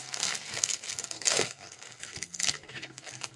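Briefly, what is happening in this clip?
Plastic wrapping of a large chocolate Easter egg crinkling in irregular bursts as it is handled.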